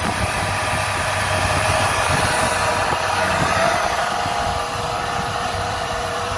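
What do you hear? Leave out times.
Kubota DC-70 combine harvester's diesel engine running steadily as the machine travels on its crawler tracks.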